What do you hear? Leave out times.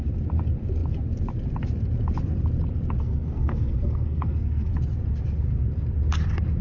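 Low, steady rumble of a Toyota Tundra pickup's engine and tyres heard from inside the cab as it creeps over a sandy dirt track towing a travel trailer, with scattered light clicks and knocks.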